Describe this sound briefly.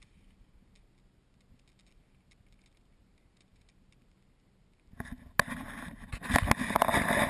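Water sloshing and lapping around a sea kayak, swelling and fading irregularly.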